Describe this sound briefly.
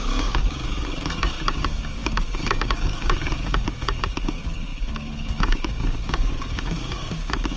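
Beta four-stroke enduro dirt bike's engine running on and off the throttle, its revs rising and falling, with frequent sharp knocks and clatter from the bike working over rough trail.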